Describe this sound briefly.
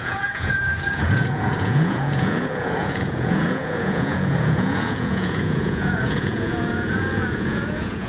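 Several mini stock race car engines starting up and revving together, their pitches rising and falling over one another.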